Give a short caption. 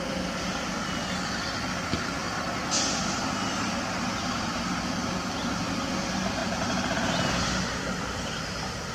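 Diesel engines of excavators (a Kobelco SK200 and a Takeuchi TB105C mini excavator) running steadily while they work, with a few short sharp knocks.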